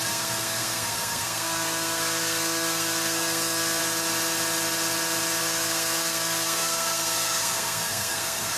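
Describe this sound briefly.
Tormach CNC mill face-milling aluminum with a 20 mm two-flute Datron facing end mill at 10,000 rpm: a steady spindle whine under cutting noise and the hiss of Fog Buster mist coolant.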